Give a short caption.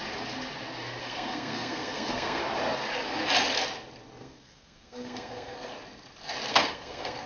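A radio-controlled Magracing model Ferrari runs on a tabletop track, its small electric motor and wheels making a steady rumble.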